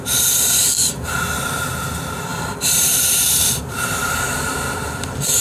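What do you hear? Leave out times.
A person blowing on a lifted bite of hot ramen noodles to cool it.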